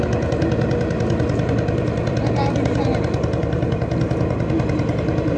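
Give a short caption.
Wooden river boat's engine running with a fast, even putter, slowly fading as the boat moves away.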